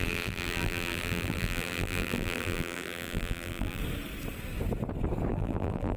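Heavy wind buffeting on the microphone over a four-wheel-drive John Deere tractor's diesel engine running as it drives through a muddy field.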